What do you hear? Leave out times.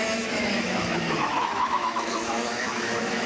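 Several KF6 racing karts' two-stroke engines running at high revs as a pack goes by, their pitch sliding down and back up.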